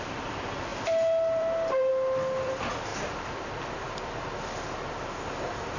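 R68 subway car's door-closing chime: two held tones, the second lower, about half a second in, warning that the doors are about to shut. The doors then slide closed over the steady hum of the car.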